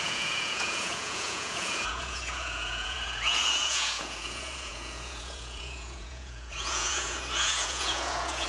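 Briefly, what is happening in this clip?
Castle 1406 brushless electric motor of an RC truck whining as it repeatedly speeds up and eases off, over a steady hiss of rain and tyre spray on wet pavement.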